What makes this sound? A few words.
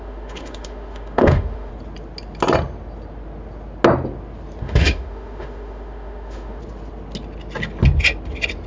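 ratchet wrench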